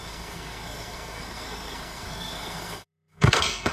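Taxi van's engine running as it reverses, with faint high reversing beeps coming and going. It stops about three seconds in, and a loud sudden hit from a logo sting follows shortly before the end.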